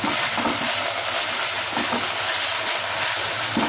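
Thick spice paste sizzling as it fries in a non-stick pan, stirred with a silicone spatula, with a few soft scraping strokes.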